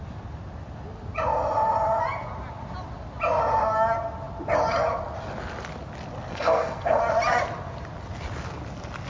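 A beagle baying on the trail of a rabbit: about five drawn-out bays, spaced one to two seconds apart.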